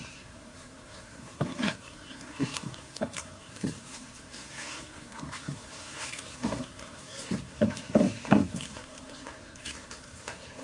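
Close-up eating sounds: wet chewing and lip smacks, irregular and loudest a little past the middle, with soft squishing as fingers mix pulao rice on a clay plate.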